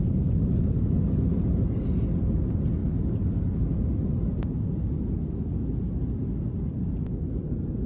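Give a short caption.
Jet airliner cabin during the takeoff roll: the engines run at takeoff power over a heavy, steady rumble from the wheels on the runway.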